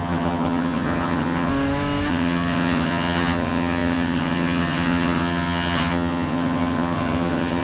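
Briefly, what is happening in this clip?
The Rotrex-supercharged BMW M54B30 inline-six of an E46 330i, heard from inside the cabin, pulling hard with revs climbing.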